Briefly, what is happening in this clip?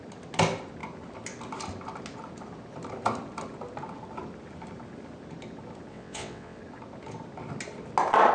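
Scattered sharp metallic clicks and taps of needle-nose pliers and a screwdriver on an electrical outlet's terminal screw, as a copper wire loop is squeezed around the screw and the screw is tightened down.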